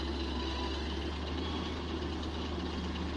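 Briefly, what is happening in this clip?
Diesel engine of a Hitachi UH04 wheeled excavator running steadily under load as the machine digs and swings its bucket of soil.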